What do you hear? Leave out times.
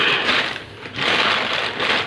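Plastic courier mailer bag crinkling and rustling as hands grip and pull at it, in several uneven bursts.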